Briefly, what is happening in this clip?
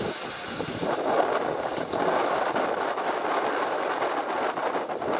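Wind buffeting the microphone in uneven gusts, mixed with rustle and light knocks from a plastic tail-lamp housing being handled.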